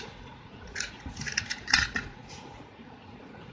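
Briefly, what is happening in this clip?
Cardboard shipping box being handled and opened by hand: scattered scrapes, taps and rustles.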